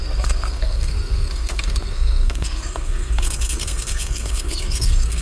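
Insects chirring, with steady high whines and rapid pulsing that thickens about halfway through. A short rising-and-falling bird call comes near the end, over a low steady rumble.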